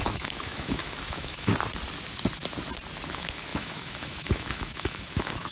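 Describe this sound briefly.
Sleet falling: a steady hiss with irregular sharp ticks as pellets strike close to the microphone.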